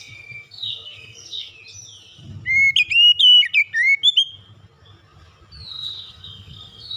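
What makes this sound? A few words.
magpie-robin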